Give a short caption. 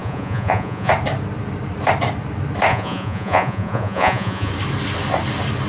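Kitchen knife slicing tomatoes on a plastic cutting board, the blade knocking the board in irregular taps and short runs, over a steady background hiss.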